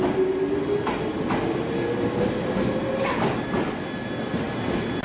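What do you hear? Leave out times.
Toyama Chiho Railway 14760-series electric train pulling out of the station.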